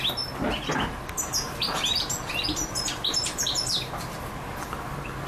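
Caged parrotlets chirping: a quick, busy run of short, high chirps over the first four seconds, with a couple of harsher notes about a second in, then only a few faint chirps.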